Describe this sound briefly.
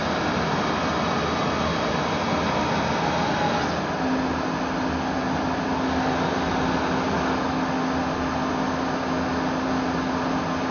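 CNC milling machine running with a steady mechanical noise.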